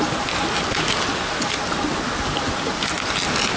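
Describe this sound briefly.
Logs being laid onto a stack between wooden stakes: a few light, scattered wood-on-wood knocks and clicks, faint.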